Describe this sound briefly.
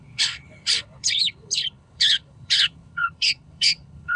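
Oriental magpie-robin singing loudly and without pause.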